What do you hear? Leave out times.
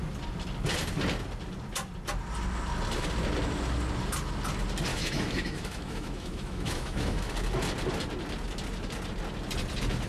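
Class 101 diesel multiple unit running along the line, heard from on board: a steady drone from its underfloor diesel engines, with repeated knocks and clatter from the wheels and running gear.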